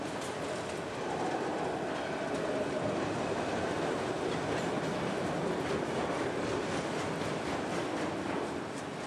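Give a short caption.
Freight train of multilevel autorack cars rolling past close by: a loud, steady rumble and rattle of steel wheels on rail.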